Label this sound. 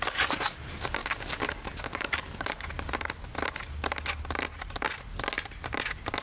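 cardboard box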